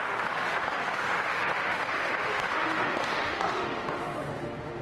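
Spectators clapping, a dense patter of applause that dies down near the end.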